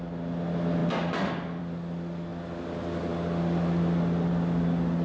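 Lexus IS250's 2.5-litre V6 idling with a steady hum, run for a minute after a fresh oil fill to circulate the new oil before the level is rechecked. A short knock about a second in.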